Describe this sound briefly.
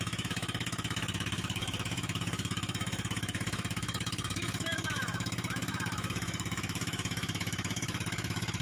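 Fishing boat's engine running steadily with the boat underway, a constant low drone with wind and water hiss over it.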